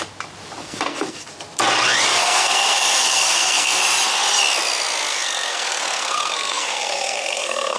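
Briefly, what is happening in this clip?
Electric circular saw. Handling clicks and knocks come first.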